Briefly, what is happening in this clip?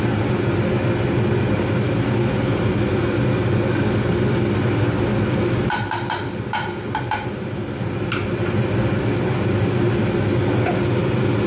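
A steady motor hum drones under oil heating in a nonstick pan.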